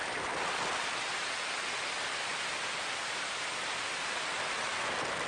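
A long string of firecrackers going off, the bangs so rapid they merge into a loud, continuous crackling rush; near the end it thins into separate cracks.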